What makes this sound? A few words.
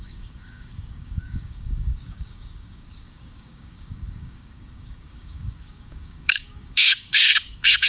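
black francolin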